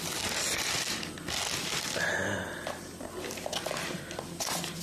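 Paper and plastic packaging rustling and crinkling as it is handled, with a few light knocks and clicks from the box.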